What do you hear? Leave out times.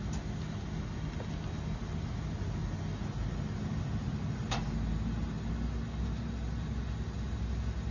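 Steady low mechanical hum with a few sharp clicks and taps as thermistor wires and a connector are handled at an air-conditioner's control board.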